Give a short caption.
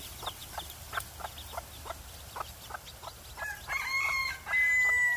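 A white bantam hen clucking in a quick, steady run while her chicks peep around her.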